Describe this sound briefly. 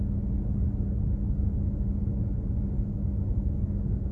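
Container ship under way, its engines and machinery giving a steady low rumble with a constant hum.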